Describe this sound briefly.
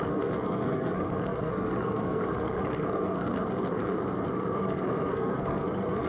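Roland Aircraft Z602 ultralight's engine and propeller running steadily in flight, a constant even drone heard inside the cockpit.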